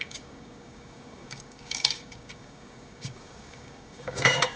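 Small plastic and metal parts being handled and set down on a workbench: a few light clicks and taps, then a louder metallic clatter with a short ring near the end.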